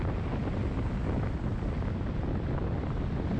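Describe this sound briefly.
Wind buffeting the microphone on a moving motorbike: a loud, steady rumble.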